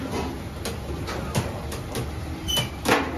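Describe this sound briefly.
Bakery work clatter.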